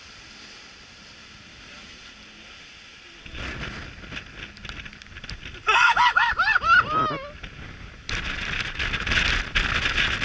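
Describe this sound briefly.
Water rushing and churning past the hull of a Nautitech Open 40 sailing catamaran at about 17 knots, mixed with wind noise.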